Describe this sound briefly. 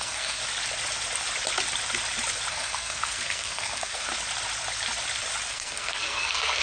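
Shallow stream rushing over rocks.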